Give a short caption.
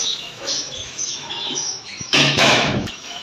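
A door being opened.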